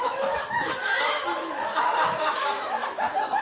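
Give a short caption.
Theatre audience and actor laughing and chuckling together, many voices overlapping without a break.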